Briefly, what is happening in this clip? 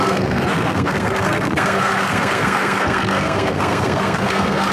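Turbocharged diesel engine of a large wheeled machine running steadily, heard close up in the engine bay with a constant low hum.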